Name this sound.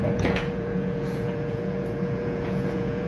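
metal parts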